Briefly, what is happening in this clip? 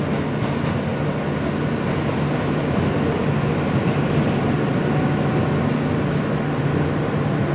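Subway train running, heard from inside the car: a steady low hum over the wheel-on-rail noise, growing slowly a little louder as the train picks up speed out of the station.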